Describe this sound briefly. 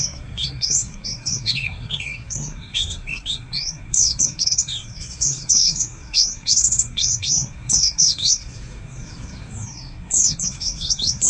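White-eye (pleci) singing in the ngalas style.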